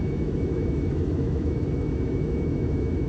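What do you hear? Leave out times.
Airliner cabin noise.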